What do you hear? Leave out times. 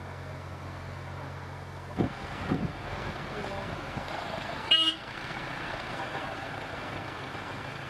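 Heavy machinery engines running with a steady low hum, with people's voices underneath; the sound changes abruptly several times.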